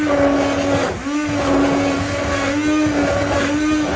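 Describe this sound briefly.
Electric immersion hand blender switched on and running in a bowl of egg mixture, with a steady motor hum.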